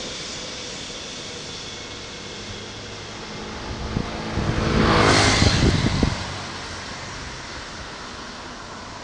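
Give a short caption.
Keikyu 800 series six-car electric train passing close: the rush of wheels on rail swells to a loud peak and fades away.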